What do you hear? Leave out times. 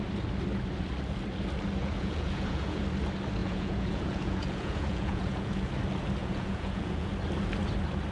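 Boat engine running steadily, a continuous low hum, with wind buffeting the microphone.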